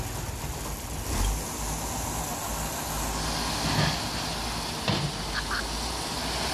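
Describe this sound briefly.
Heavy diesel tow truck's engine running steadily.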